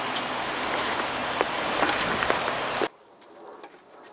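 Steady rushing outdoor noise with scattered light clicks; a little under three seconds in it cuts off sharply to a much quieter background.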